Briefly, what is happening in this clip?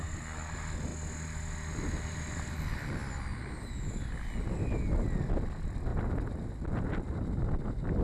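Align T-Rex 600E electric RC helicopter's motor and rotor whine under heavy wind buffeting on the microphone.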